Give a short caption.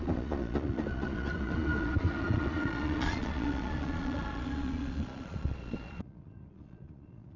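Amtrak Pacific Surfliner passenger train of bilevel cars passing close by: a steady rumble with frequent sharp clicks of steel wheels over rail joints and a few tones gliding slowly down.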